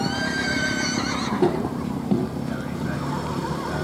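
A horse whinnying: one high call lasting about a second and a half, followed by two short knocks.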